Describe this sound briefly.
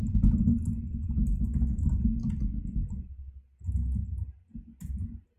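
Typing on a computer keyboard: rapid key clicks with dull low thuds, in several bursts broken by short pauses.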